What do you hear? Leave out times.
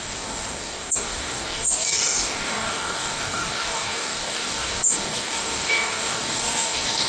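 Birds chirping outdoors.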